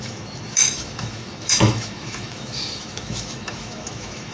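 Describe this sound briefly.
Biscuit dough being kneaded by hand in a white bowl.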